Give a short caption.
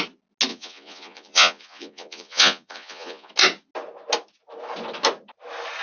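Small magnetic balls clicking as they snap onto a slab of magnetic balls: a quick run of clicks, two longer stretches of dense rattling.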